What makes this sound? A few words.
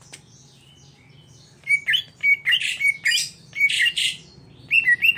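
leafbird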